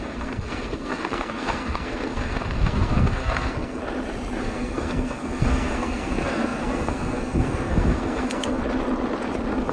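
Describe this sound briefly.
Wind buffeting the microphone of a GoPro Hero 8 on a moving mountain bike, mixed with tyre-on-dirt noise and scattered clicks and rattles from the bike.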